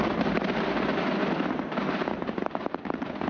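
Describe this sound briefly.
Aerial fireworks going off in a dense run of crackles and pops, many sharp reports close together.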